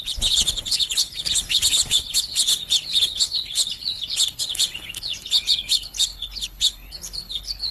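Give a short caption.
Small songbirds at a seed feeder, house finches among them, chirping busily and without pause, many high chirps overlapping. A few short low thumps are heard now and then.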